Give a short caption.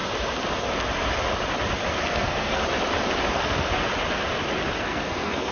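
Strong, gusty hurricane wind.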